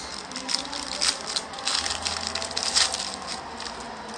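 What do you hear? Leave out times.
A trading-card pack being torn open by hand.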